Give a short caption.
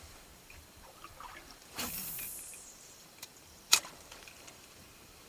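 Small handling sounds in a canoe.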